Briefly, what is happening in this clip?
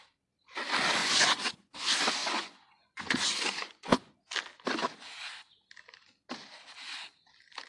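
Hands crushing and crumbling lumps of dry red dirt in a basin, with the crunch of breaking clods and the patter of loose earth falling back.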